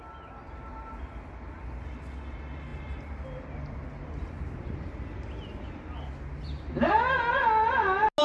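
Outdoor ambience with a low rumble; a held chanted note fades out about a second in, and about seven seconds in a man's voice starts a long, wavering, melismatic chanted phrase, typical of a muezzin's call to prayer.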